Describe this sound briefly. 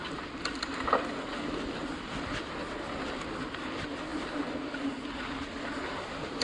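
Mountain bike rolling along a dirt singletrack.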